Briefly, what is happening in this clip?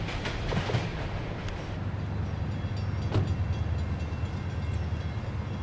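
Freight cars rolling past, their wheels clattering over the rail joints.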